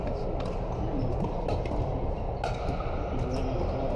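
Sharp pops of pickleball paddles striking a plastic ball, two loud ones about a second apart and several fainter ones, over a steady din of voices and play in a large hall.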